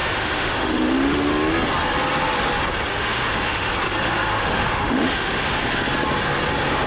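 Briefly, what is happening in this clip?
Dirt bike engine running under a rider on a downhill trail.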